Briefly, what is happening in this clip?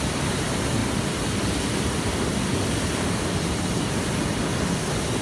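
Hot-air balloon's propane burner firing, a loud steady rush.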